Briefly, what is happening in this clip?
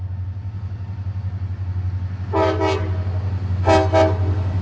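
Norfolk Southern freight train with diesel locomotives approaching and passing close by. The engine drone grows steadily louder and peaks as the locomotives go past.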